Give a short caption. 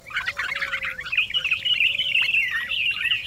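Wild birds chirping and calling.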